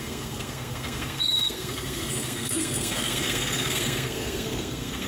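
A motor vehicle's engine idling steadily close by, a low rapid chugging.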